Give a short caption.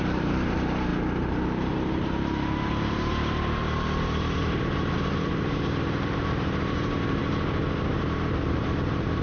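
Go-kart engine running hard without a break, its pitch sinking and climbing again as the throttle comes off and back on.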